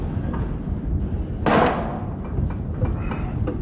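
Plastic seed-meter parts on a planter row unit being handled, with one sharp clunk a little under two seconds in and faint rattling and rubbing around it.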